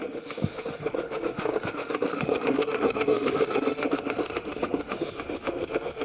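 Wooden dal ghotni (churning stick) spun rapidly back and forth between the palms inside a steel pot of dal: a fast, dense rattle of wood knocking and swishing against the metal as the dal is mashed smooth. It stops suddenly just before the end.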